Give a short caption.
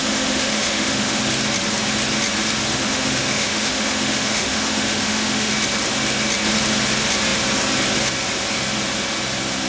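Industrial knitting machine running.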